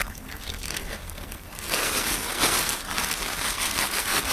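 Plastic bag crinkling and rustling as bait dough is kneaded and squeezed inside it by hand. It is quieter at first and gets louder and busier from about two seconds in.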